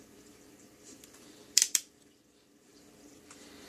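Two quick, sharp clicks about two seconds in, from handling the multimeter and putting its test probe to the voltage standard's terminal, over a quiet room with a faint steady hum.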